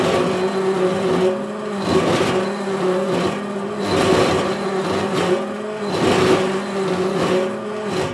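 Homemade stainless-steel plastic shredder running empty, its electric motor and gearbox humming under a harsh grinding that swells about once a second and dies away near the end. It is a very bad sound of heavy friction: the blades are rubbing on the fixed pieces, gouging grooves in the stainless parts and deforming the blade tips.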